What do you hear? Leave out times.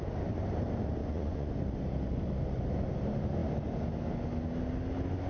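BMW R1200GS boxer-twin engine pulling the bike through bends.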